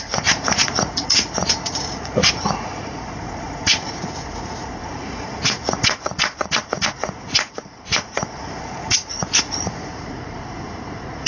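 Rubber air blower bulb squeezed again and again, giving short sharp puffs of air to blow dust out of a camera's lens housing. There are a few scattered puffs, then a fast run of them about halfway through, and a couple more near the end.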